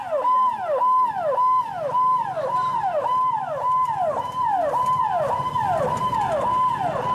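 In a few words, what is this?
siren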